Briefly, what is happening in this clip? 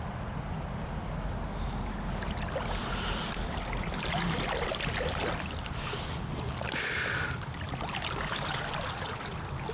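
Shallow stream water sloshing and splashing in irregular bursts around a wading angler over the steady flow of the brook.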